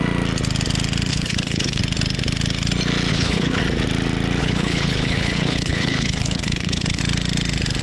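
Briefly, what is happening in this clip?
Toolman LT5105 14-amp electric jackhammer running continuously, its chisel hammering into a rebar-reinforced concrete foundation. A portable generator engine runs under load beneath the hammering.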